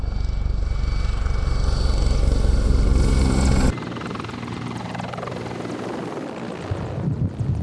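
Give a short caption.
Mi-24 Hind attack helicopter's rotor and twin turboshaft engines running loud as it hovers and makes low passes, in several spliced takes.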